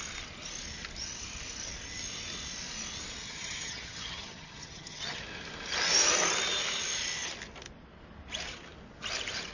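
RC drift car's motor whining, its pitch rising and falling with the throttle, over a hiss of tyres sliding on asphalt. It grows loudest as the car sweeps close by about six seconds in, then fades into shorter, fainter passes.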